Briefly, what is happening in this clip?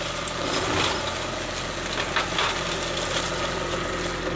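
Kubota B2261 compact tractor's three-cylinder diesel running steadily under load, driving a front PTO flail mower that mulches cleared ground. Frequent sharp cracks and knocks come from the flails striking sticks, roots and debris.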